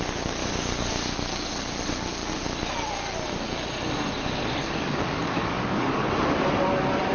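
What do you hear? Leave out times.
Super stock pulling tractor's turbocharged diesel engine at full throttle hauling a weight-transfer sled.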